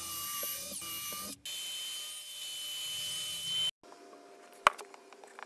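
Sliding mitre saw running and cutting through a piece of wood, with a steady high whine. It stops abruptly about three and a half seconds in, followed by a quieter stretch with a single click.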